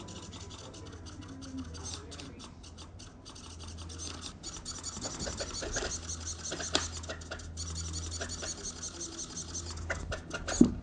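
Fast rasping and scraping, growing denser about four and a half seconds in, with a sharp knock near the end.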